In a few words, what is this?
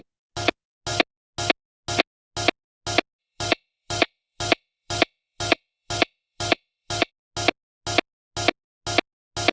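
tick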